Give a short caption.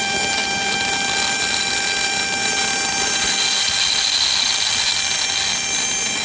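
Steady high whine of an Embraer jet's auxiliary power unit, a stack of constant tones that never changes pitch.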